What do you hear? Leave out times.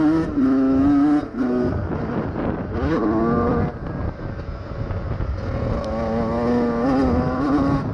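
2001 Honda CR125R two-stroke single-cylinder motocross engine, the throttle repeatedly opened and shut so the engine note climbs and drops over and over.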